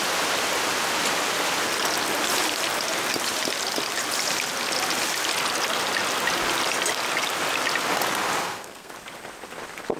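Heavy rain pouring down onto a pond and trees, a dense steady hiss that drops to a softer patter near the end.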